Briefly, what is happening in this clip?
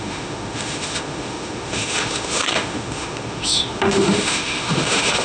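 Creased, pleated origami paper crackling and rustling as it is handled and opened out.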